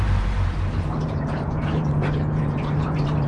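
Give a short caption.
Water lapping and splashing against an aluminium boat hull in short irregular slaps, over a steady low hum.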